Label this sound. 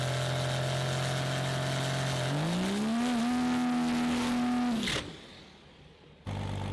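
dragster engine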